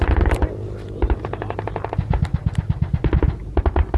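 Automatic gunfire in rapid bursts, about ten shots a second, with short breaks between the bursts.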